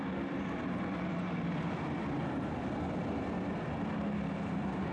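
Several dirt track race truck engines running on the track at once, their pitches drifting up and down with the throttle over a steady engine din.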